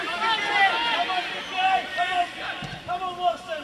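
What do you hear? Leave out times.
Shouts and calls of footballers on the pitch.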